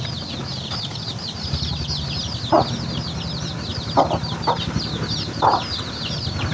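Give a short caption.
A mother hen clucking in short, irregularly spaced clucks while her chicks peep continuously in thin, high, falling cheeps.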